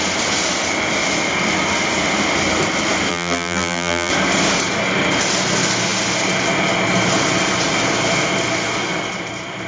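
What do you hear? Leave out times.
Seawater running from a hose and splashing over pearls in plastic baskets as they are rinsed, a steady rush with a steady high whine running through it.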